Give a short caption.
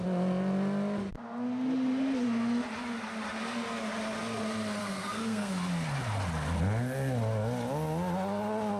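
Rally cars (Renault Clio and Opel Astra hatchbacks) passing one after another on a tarmac special stage, their four-cylinder engines revving hard and dropping back through gear changes and braking for the bends.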